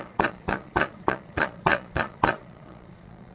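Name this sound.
mortar and pestle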